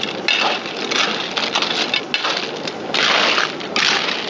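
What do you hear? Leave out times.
Pepper conch shells clattering against each other and against a steel wok as they are stirred with a metal ladle.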